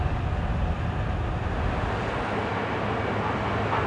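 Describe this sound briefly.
Steady, even outdoor engine rumble with a constant low hum, from heavy machinery and vehicles running nearby.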